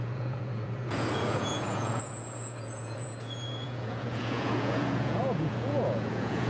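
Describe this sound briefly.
A car's interior while driving in city traffic: a steady low engine drone under road and traffic noise.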